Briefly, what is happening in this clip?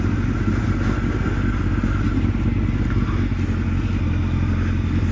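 Honda CB1100SF X-Eleven's inline-four engine running steadily at low speed, picked up by a helmet camera.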